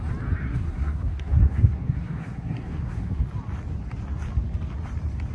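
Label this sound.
wind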